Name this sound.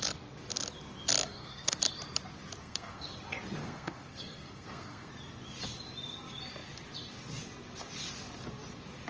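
watch bezel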